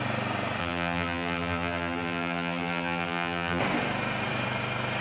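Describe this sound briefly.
Snow blower attachment on a MARKO walk-behind tiller, its small engine running steadily while it clears snow.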